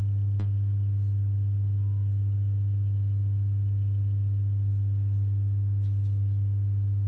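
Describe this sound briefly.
Steady, loud low electrical hum with fainter higher overtones, unchanging in pitch and level.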